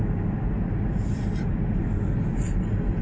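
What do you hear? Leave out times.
Steady road and engine noise heard from inside the cabin of a moving car at highway speed.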